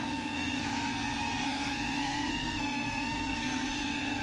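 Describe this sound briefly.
Small FPV drone's motors and propellers whining steadily.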